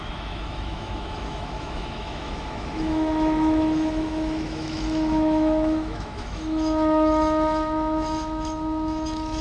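Indian Railways WAG-7 electric locomotive passing with its running noise, its air horn sounding two long steady blasts: the first about three seconds in, lasting some three seconds, and the second following after a short gap and held on. Sharp clicks come in over the last few seconds.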